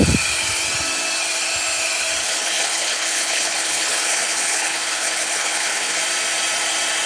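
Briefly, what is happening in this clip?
Small handheld blow dryer running steadily on high with the cool shot button held, blowing air onto a freshly poured acrylic canvas to spread the paint outward into a bloom.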